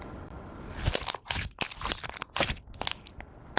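Pink slime being squished and stretched by hand, giving a dense run of sticky crackles and pops starting about a second in and lasting about two seconds, then a few single pops near the end.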